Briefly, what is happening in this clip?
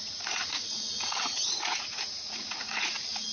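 Seed packets and plastic bags crackling and rustling in short bursts as they are handled, over a steady high-pitched background drone.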